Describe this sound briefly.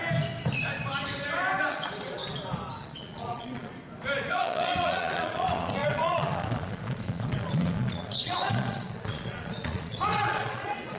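A basketball bouncing on a hardwood gym floor while the crowd chats in a large gym, during a free-throw stoppage.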